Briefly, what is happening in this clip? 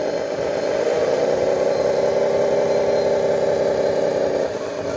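Radio-controlled model crawler bulldozer running, its drive sound rising and falling in pitch as it is throttled back and forth.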